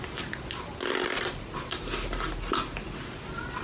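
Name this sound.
hand movements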